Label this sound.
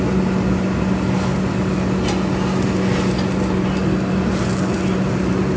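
kitchen utensils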